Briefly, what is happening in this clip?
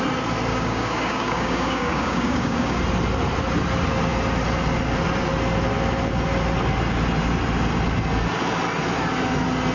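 Samsung wheeled excavator's diesel engine running steadily under load with a pitched whine over it as the machine digs dirt and loads a dump truck.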